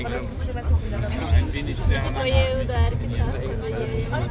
berlin, hallesches tor
weekend crowd waiting for the train at station hallesches tor, station ambience, car filled with people